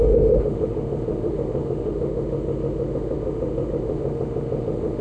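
Ford Mustang GT's 5.0 V8 idling through the factory active exhaust in track mode, valves open, with an even pulsing burble. It is louder for the first half second, then settles to a steady idle.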